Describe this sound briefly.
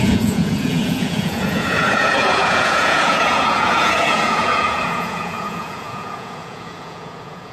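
A locomotive-hauled passenger train passing close by at speed.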